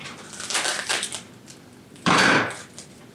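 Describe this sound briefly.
Plastic cling film crinkling and rustling in a few short bursts.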